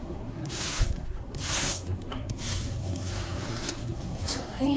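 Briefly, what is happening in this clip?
Close-mic ASMR haircut tool sounds.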